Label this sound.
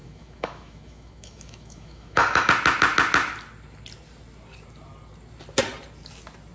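spoon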